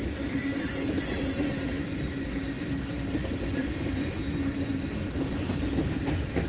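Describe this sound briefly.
Freight cars of a long mixed train (tank cars, covered hoppers, gondolas and autoracks) rolling slowly past close by: a steady rumble of steel wheels on rail with a constant low hum.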